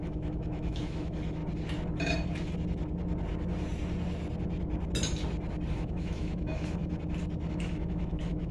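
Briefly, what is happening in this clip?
Fingers mixing rice with bhorta on a ceramic plate, with scattered small clicks.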